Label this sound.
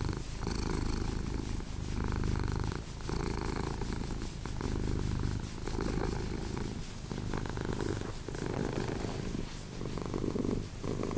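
cat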